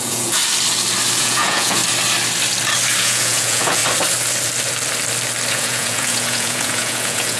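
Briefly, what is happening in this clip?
Beef roast searing in a hot cast iron skillet.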